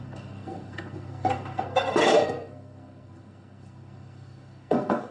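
Kitchenware clattering and clinking, with the loudest clatter about one and a half seconds in and a sharp knock near the end.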